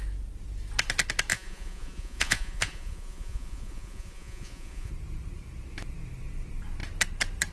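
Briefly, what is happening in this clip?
Electromechanical relays switching the lamps of a light installation: sharp, irregular clicks, some single and some in quick runs of three or four, over a steady low hum.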